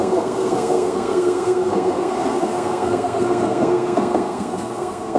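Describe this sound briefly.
Odakyu 30000 series EXE Romancecar express train passing through a station at speed without stopping.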